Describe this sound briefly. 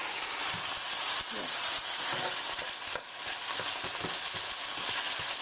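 Beef strips and sliced red onion sizzling in hot oil in a stainless steel frying pan, with a steady hiss. A wooden spatula scrapes and knocks against the pan now and then as it stirs.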